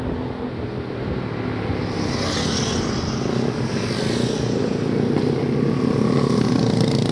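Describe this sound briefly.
Motorcycle engine running steadily while riding through traffic, with wind rushing over the microphone.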